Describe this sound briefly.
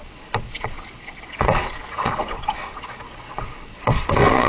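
Kayak paddle strokes.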